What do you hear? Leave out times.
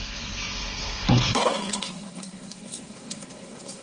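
Stone pestle grinding and knocking in a stone mortar (cobek), crushing chopped starfruit, tomato and chilli into sambal, with many short clicks of stone and a spoon scraping over a steady hiss.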